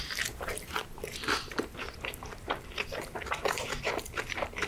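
A person biting into and chewing a flatbread wrap: quiet, irregular soft crunches and wet mouth clicks.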